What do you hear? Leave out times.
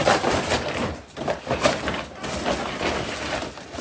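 Small objects and packaging being handled: irregular clicks and rustles.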